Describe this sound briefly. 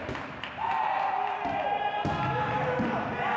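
Dodgeball players shouting and calling out in a large gym, with rubber dodgeballs thudding and bouncing on the hardwood floor. The voices swell to their loudest.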